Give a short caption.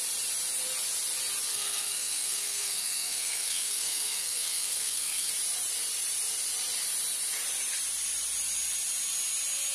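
Angle grinder cutting into the rusted steel chassis rear cross member of a Series Land Rover 88, a steady loud whine and hiss.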